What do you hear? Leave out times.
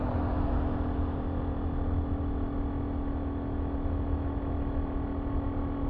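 Honda C70's small single-cylinder four-stroke engine running at a steady cruise through an aftermarket banana-shaped exhaust, a steady pitched exhaust note.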